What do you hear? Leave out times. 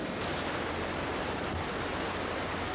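Sea waves washing against a rocky shore, a steady surf noise with some wind on the microphone.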